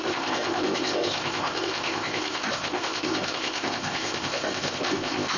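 CNY portable embroidery machine stitching steadily at speed on a test run after repair, with two sharper clicks near the end.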